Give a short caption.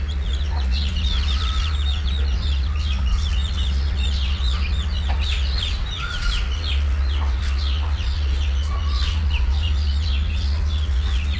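Chickens: chicks peeping rapidly and continuously, with a few lower calls from the hens, over a steady low hum.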